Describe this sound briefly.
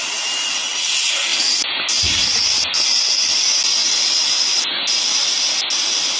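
Steady hiss that starts and cuts off abruptly.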